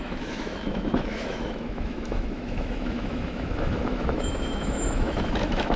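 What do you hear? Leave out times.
An e-mountain bike rattling and its tyres rumbling over a dirt singletrack on a descent: a steady rough clatter full of small knocks. A faint high whine comes and goes.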